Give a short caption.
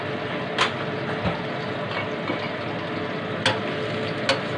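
Shrimp sizzling and bubbling in a nonstick wok with a little water and white rice wine: a steady hiss over a low steady hum, broken by a few sharp clicks.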